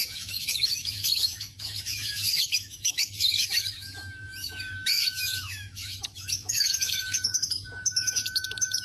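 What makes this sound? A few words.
lovebird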